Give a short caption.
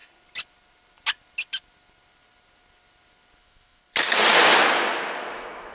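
A series of about a dozen sharp clicks.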